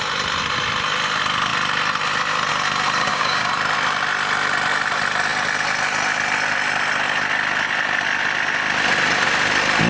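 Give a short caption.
Two-stroke chainsaw engine driving a homemade cable winch, running steadily.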